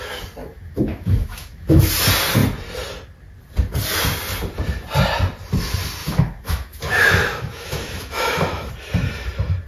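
A man breathing hard during an exercise, long breaths in and out about every couple of seconds, with soft low thuds of hands and shoes on a rubber floor mat.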